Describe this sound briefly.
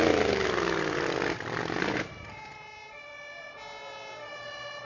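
Multi-engine supercharged modified pulling tractor at full throttle, its pitch climbing.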